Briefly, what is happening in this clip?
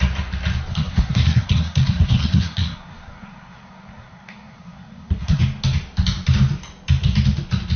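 Typing on a computer keyboard: runs of quick keystrokes in several bursts, broken by short pauses.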